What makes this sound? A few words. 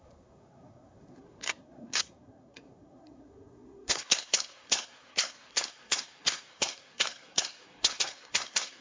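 rifle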